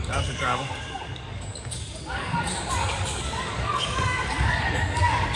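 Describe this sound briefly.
Basketball game sounds in a large gym.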